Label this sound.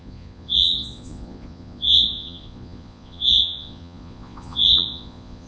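chirp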